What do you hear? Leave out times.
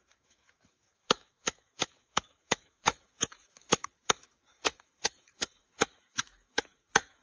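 Large saw-backed survival knife (Daniele Mauro's First Blood) chopping into a green branch.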